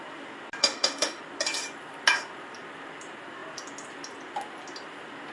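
About five sharp metal clinks of a utensil against a steel pot as a lump of fat is added to hot oil, followed a little later by a few faint ticks, over a steady low hiss.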